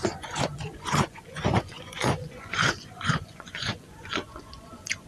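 Close-up chewing of a crisp kerupuk cracker: a steady run of crunches about twice a second, growing fainter toward the end as it is chewed down.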